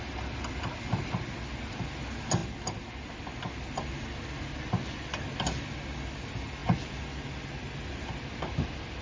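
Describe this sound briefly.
Irregular sharp metallic clicks and taps of an adjustable wrench working a brass pipe fitting on an espresso machine's water line, over a steady low engine-like hum.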